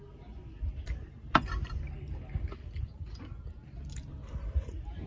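A person chewing rice close to the microphone, with small wet mouth clicks and one sharp click about a second in.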